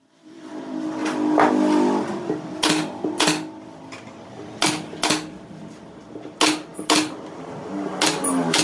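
Pneumatic brad nailer firing brads into pine finials, a series of sharp clicks, mostly in quick pairs about half a second apart.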